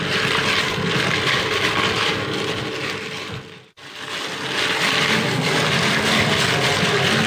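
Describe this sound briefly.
Wet squelching and plastic-glove rustling as a gloved hand kneads ground fish paste for pempek in a stainless steel bowl, over a faint steady hum.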